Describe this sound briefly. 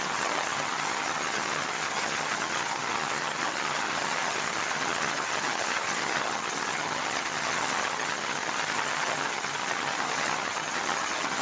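Steady rain falling on wet grass and standing water in flooded fields, a continuous even hiss.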